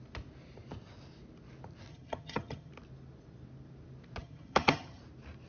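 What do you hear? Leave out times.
Kitchen knife slicing through a raw sweet potato, each cut ending in a knock on the cutting board.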